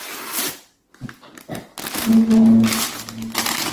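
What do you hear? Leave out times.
Thin sheet of paper being sliced with a Taxus Habilis bushcraft knife to test the sharpness of its edge. It comes as three spells of dry rustling and crackling.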